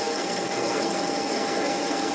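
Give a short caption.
Metal lathe running steadily at reduced speed while a twist drill bores a pilot hole in a bearing block: an even mechanical whirr with a constant steady tone over it.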